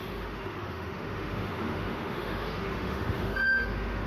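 Steady, even background hiss with no clear source. A short, faint high tone sounds about three and a half seconds in.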